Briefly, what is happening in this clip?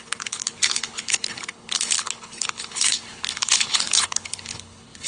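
Foil trading-card pack wrapper crinkling and tearing as it is pulled open by hand.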